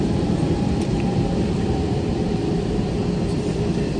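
Airbus A321 cabin noise while taxiing: a steady low rumble from the engines and the rolling airframe, heard from inside the cabin, with a faint steady hum.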